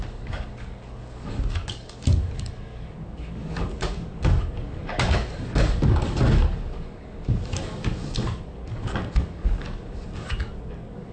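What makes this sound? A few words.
handling noise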